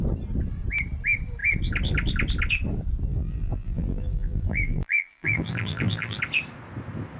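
A bird calling twice in a run of chirps that quickens and climbs in pitch, over a steady low rumble.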